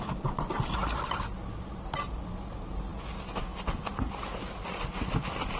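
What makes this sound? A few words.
whisk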